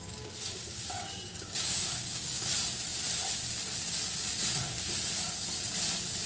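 Masala-coated rice sizzling in a hot non-stick kadai while being tossed and mixed by hand: a steady hiss that gets abruptly louder about one and a half seconds in.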